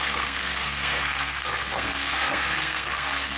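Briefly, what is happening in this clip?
Green amaranth leaves sizzling in hot oil in a wok while being stirred and turned with a spatula, with a few scrapes of the spatula.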